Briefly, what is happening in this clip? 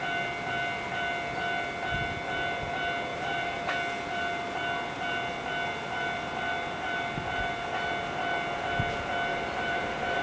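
Keihan 2400-series electric train approaching along the track.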